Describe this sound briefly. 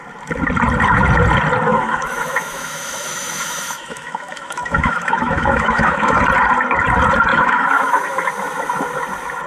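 Scuba diver breathing through a regulator underwater: a short thin hiss of inhaling.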